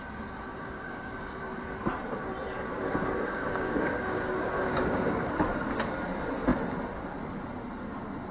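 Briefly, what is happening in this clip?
Class 139 Parry People Mover light railcar running slowly past.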